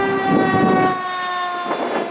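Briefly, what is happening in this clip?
Emergency vehicle sirens on responding fire apparatus. First a siren winds slowly down in a long falling tone.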